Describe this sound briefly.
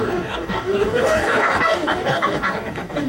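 Comedy club audience laughing after a punchline, many voices overlapping.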